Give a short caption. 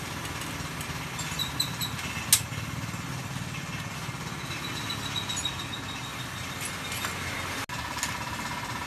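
A steady engine-like hum of machinery running in the workshop.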